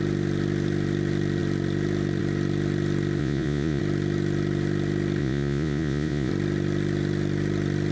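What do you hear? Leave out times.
Suzuki GSX-R sportbike's inline-four engine idling steadily at an even pitch through an aftermarket M4 slip-on exhaust.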